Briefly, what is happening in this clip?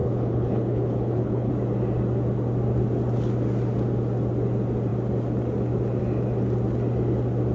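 Steady low machine hum with a hiss, from something running continuously such as a fan or household appliance.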